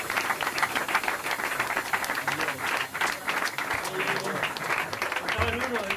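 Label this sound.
applause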